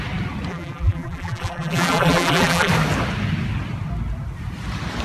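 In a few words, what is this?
lake waves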